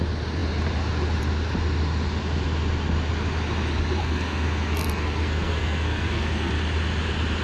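Steady rushing roar of water pouring through a dam's spillway gates, with a constant low hum underneath.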